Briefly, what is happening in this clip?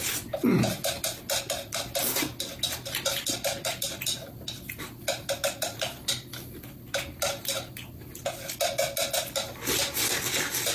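Eating sounds: chopsticks clicking and scraping against a rice bowl as rice is shoveled in, with chewing in between.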